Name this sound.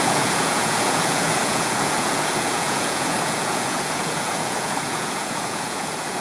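stream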